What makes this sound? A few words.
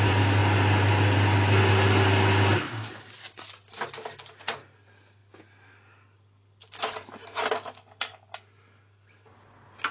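lathe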